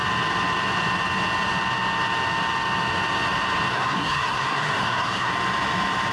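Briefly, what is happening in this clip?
De Havilland Venom's Ghost turbojet running on the ground, a steady whine over a roar.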